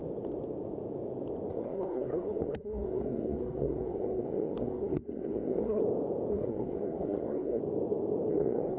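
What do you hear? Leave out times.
Steady, muffled rushing hiss of water picked up by a camera held underwater.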